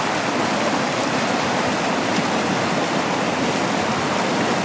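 River water rushing over rocky rapids: a steady, even rush that does not change.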